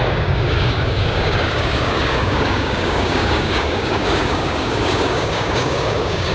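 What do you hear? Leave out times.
Boeing 737-800 business jet's CFM56 turbofan engines on landing approach: a steady, loud jet rush with a faint high whine above it.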